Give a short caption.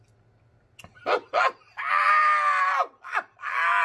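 A man eating a hot mouthful, with faint mouth clicks.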